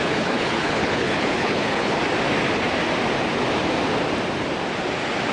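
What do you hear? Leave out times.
Kegon Falls, a tall waterfall, rushing with a steady, unbroken roar of falling water that does not change.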